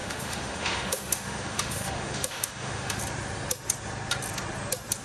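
Long-handled torque wrench tightening a car's wheel bolts: a series of sharp metallic clicks and clinks at irregular intervals over a steady workshop hum.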